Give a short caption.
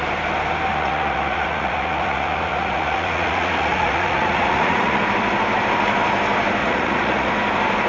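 Norfolk Southern diesel locomotive approaching with its engine running in a steady low hum, slowly getting louder.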